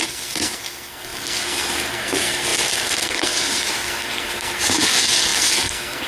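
Clear plastic wrapping on pillows crinkling and rustling as they are handled in a cardboard box: two sharp crackles in the first second, then spells of rustling around the middle and again near the end.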